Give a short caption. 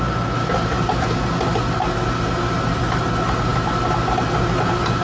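Scattered clicks and small knocks of a screwdriver backing screws out of a radio's plastic back panel, and of the plastic case being handled, over the steady hum of an air conditioner.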